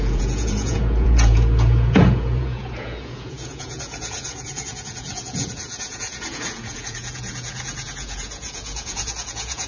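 A small brush scrubbing a wet graphics-card circuit board in soapy water: rapid back-and-forth strokes at about four to five a second from about three and a half seconds in. Before that, a low handling rumble and one sharp knock.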